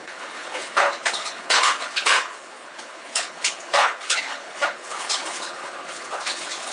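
Kitchen prep clatter: irregular sharp clanks and knocks of pots, utensils and dishes, starting about a second in, some with a brief ring.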